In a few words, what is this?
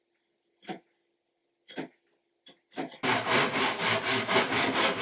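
handsaw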